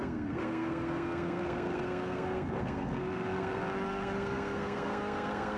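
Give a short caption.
Shelby Can-Am race car's V6 engine at racing speed, loud and close.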